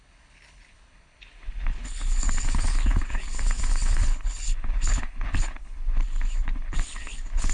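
Wind buffeting the microphone with a heavy rumble, and a spinning reel's rapid clicking over it while a hooked fish is fought. Both come in suddenly about one and a half seconds in, after a quiet start.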